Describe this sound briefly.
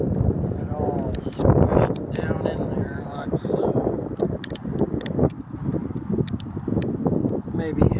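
Wind buffeting the microphone, with scattered clicks and knocks from handling a small plastic folding drone on a wooden table.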